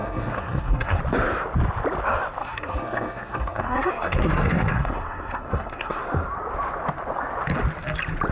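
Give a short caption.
Water sloshing, gurgling and splashing close up at the water's surface as a man swims through floodwater.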